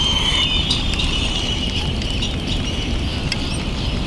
United States Minor Outlying Islands - Midway Atoll soundscape ...
Midway Atoll soundscape ... Sand Island ... birds calls from laysan albatross ... bonin petrel ... white tern ... distant black-footed albatross ... and cricket ... open lavalier mics on mini tripod ... background noise and some wind blast ... petrels calling so still not yet light ...
15 March 2012